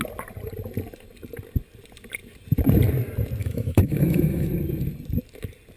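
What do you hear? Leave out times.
Seawater splashing and gurgling around a camera at and just below the surface.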